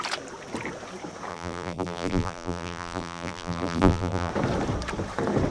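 Kayak paddle dipping and splashing in calm water, with scattered drips and small splashes coming at irregular moments.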